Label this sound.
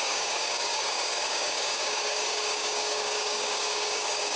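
router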